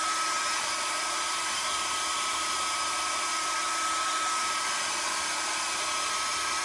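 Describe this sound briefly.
Hair dryer blowing steadily with a constant high motor whine, drying the freshly applied wall filler.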